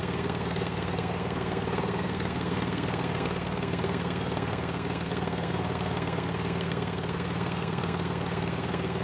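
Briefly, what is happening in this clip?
Machinery of a restored 20-stamp gold ore mill running, a steady mechanical drone with a low hum.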